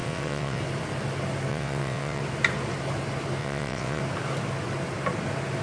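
Steady low motor hum, with a wooden spoon stirring in an aluminium pot and tapping its side lightly twice, about two and a half and five seconds in.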